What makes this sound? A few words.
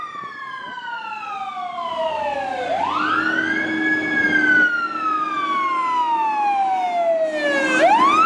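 siren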